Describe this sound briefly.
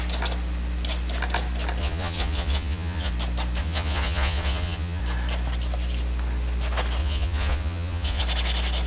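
A paintbrush scrubbing and dabbing oil paint on a stretched canvas: many quick, irregular scratchy strokes, over a steady low electrical hum.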